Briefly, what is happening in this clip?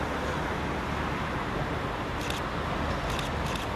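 Electric regional passenger train, a rake of coaches led by a cab car, passing along the platform track. Its wheels rumble and rattle on the rails, with some clicks of wheels over rail joints.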